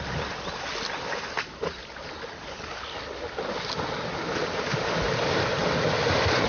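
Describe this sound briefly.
Water sloshing and splashing as African elephants, an adult with two calves, wade through a shallow river.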